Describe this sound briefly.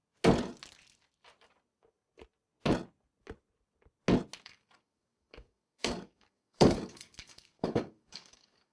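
Claw hammer striking a walnut on an iPad screen covered with shock-absorbing protector film, cracking the shell.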